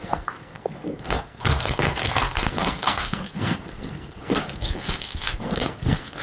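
Knife cutting along a whole salmon's backbone, making an irregular run of short crunching, scraping strokes as the blade passes over the bones.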